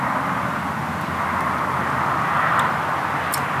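Steady, low outdoor background noise, an even hiss with no distinct events, and two or three faint clicks near the end.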